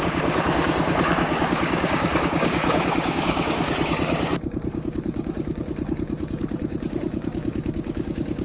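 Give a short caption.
A 12 hp diesel engine driving an irrigation water pump runs steadily with an even pulsing beat.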